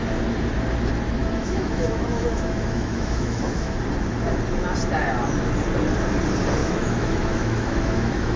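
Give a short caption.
Seibu 101-series electric train running past the platform, hauling new 40000-series cars: a steady rumble of wheels on rail with a faint steady hum.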